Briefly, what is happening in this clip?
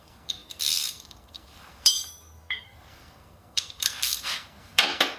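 Hand ratchet wrench worked on a bolt.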